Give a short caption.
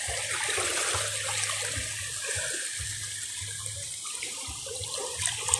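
Shallow seawater washing and trickling steadily.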